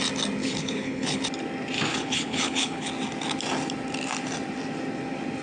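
Knife sawing through a banana pound cake's baked crust: a run of short, dry, scratchy strokes, several a second, thinning out near the end.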